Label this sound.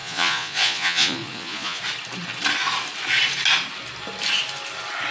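stirring spoon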